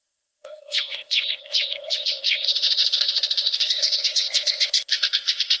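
Recorded masteran calls: sharp high notes, first spaced and then quickening into a fast trill over a steady lower hum, starting just under a second in. About five seconds in it switches to a different, faster pulsed call.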